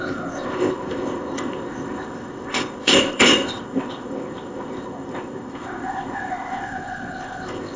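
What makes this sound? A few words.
rooster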